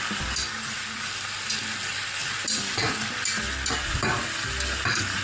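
Beef steak frying in a pan, a steady sizzle, with a cooking utensil clicking against the pans several times.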